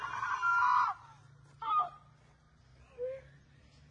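A woman screaming: one long, loud, steady-pitched scream that breaks off about a second in, then a short cry about two seconds in.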